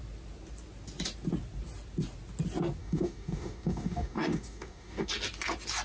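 Fingertips pressing and smoothing a paper sticker onto a planner page: a string of faint, irregular taps and paper rustles, starting about half a second in and stopping near the end.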